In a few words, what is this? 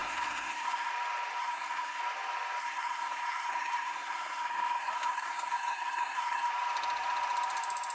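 milling machine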